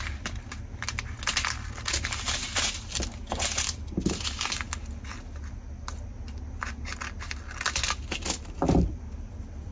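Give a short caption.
Small plastic zip bags of diamond-painting drills crinkling and rustling in irregular bursts as a strip of them is handled and torn apart. A single short knock sounds late on.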